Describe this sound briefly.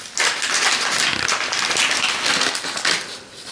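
A dog pawing and nosing crumpled brown packing paper, making long stretches of rustling and crinkling.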